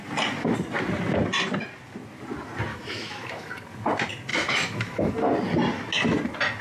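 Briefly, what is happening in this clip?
Cutlery and china clinking at a dining table.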